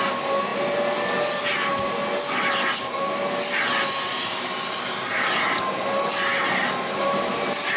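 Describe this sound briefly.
Upholstery extraction vacuum running with a steady motor whine, its slotted nozzle drawn in strokes across a fabric car seat to suck up the cleaning water and dirt. A rush of suction noise surges briefly with each stroke.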